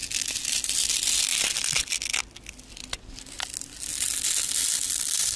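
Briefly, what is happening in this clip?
Hands squeezing and tearing lumps of cured construction foam close to the microphone: crisp crunching and crackling, a meringue-like crunch.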